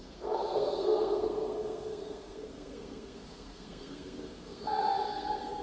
place de leglise, nonac, legende de sang
enregistré sur le tournage de legende de sang de Julien Seri